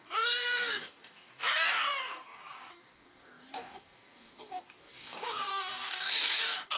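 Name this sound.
baby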